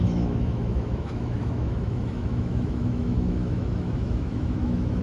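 Steady low rumble of city traffic, with a few faint engine hums in it.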